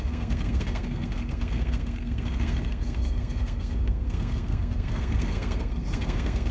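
Cabin sound on the upper deck of a New Routemaster hybrid double-decker bus under way: a steady low rumble of drivetrain and road, with a steady hum.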